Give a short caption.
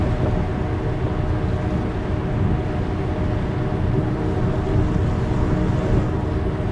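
A vehicle ferry's engines running steadily, a deep rumble with a constant multi-toned hum over it, with wind buffeting the microphone on deck.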